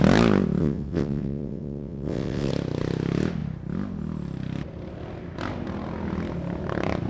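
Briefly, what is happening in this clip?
Sport ATV engines revving hard as quads race along a dirt trail, the engine pitch rising and falling with the throttle as they pass one after another.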